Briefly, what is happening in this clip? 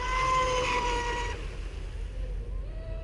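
Whine of a TFL Ariane 2 RC speedboat's brushless electric motor on a 6S battery pack. It makes four hard runs.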